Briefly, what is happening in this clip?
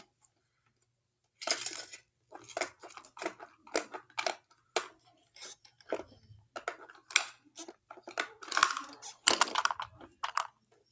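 Plastic toy garbage truck and small plastic toy bins handled by hand: irregular clicks, knocks and rattles as the truck's lifting arm picks up and tips a bin.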